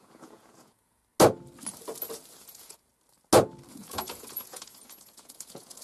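Two .223 rifle shots from an AR-style rifle, about two seconds apart, each dying away over about a second.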